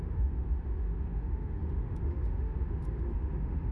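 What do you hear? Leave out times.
Boeing 737 MAX 8 cabin noise while taxiing: a steady low rumble of the CFM LEAP-1B engines at idle and the airframe rolling on the taxiway, heard from inside the cabin.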